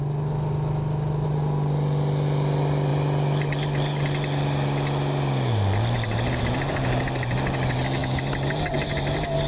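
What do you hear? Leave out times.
Hot farm class pulling tractor's diesel engine, heard from on board, running hard under load as it pulls down the track.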